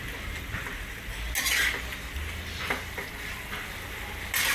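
A metal spoon stirring pieces of beef in a metal pan, scraping against the pan. Two louder scrapes come about one and a half seconds in and near the end.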